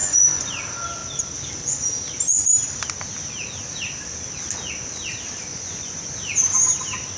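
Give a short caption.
Background ambience.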